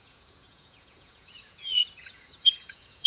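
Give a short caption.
Birdsong on a repeating background loop: high chirps and fast trills with a longer buzzy trill.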